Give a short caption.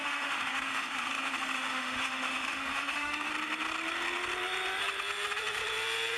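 Yamaha YZF-R6 inline-four sport bike engine running at high revs, heard from onboard under heavy wind rush. Its pitch sags and climbs again several times as the bike goes through corners and onto straights.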